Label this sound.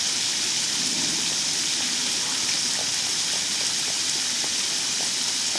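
rain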